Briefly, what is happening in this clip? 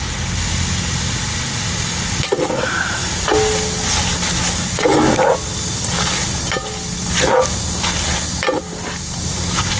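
Wooden spoon stirring collard greens frying in a cast-iron Dutch oven: a run of scrapes and knocks against the pot, with the greens sizzling as they wilt.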